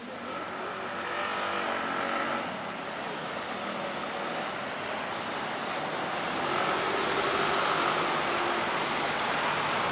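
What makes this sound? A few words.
road traffic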